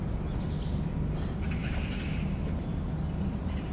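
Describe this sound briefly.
Birds chirping in short, scattered calls.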